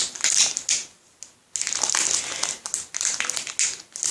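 Foil wrapper of a Pokémon booster pack crinkling as it is worked open by hand, in irregular bursts with a short pause about a second in.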